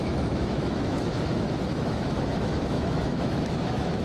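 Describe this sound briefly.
Steady, loud rumbling noise of an ice hockey arena during play, heavy in the low end.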